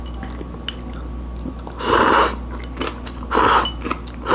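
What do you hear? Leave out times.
A person eating cheese ramyun up close.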